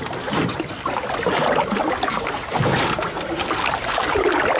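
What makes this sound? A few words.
water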